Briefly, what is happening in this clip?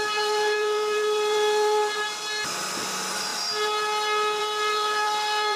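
CNC router spindle carving a wooden board, running with a steady high-pitched whine.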